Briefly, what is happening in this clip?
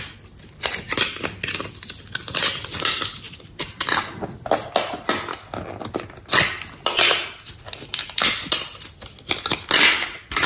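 Thick slime being squeezed and worked by hand, giving dense runs of sticky clicks, pops and crackles.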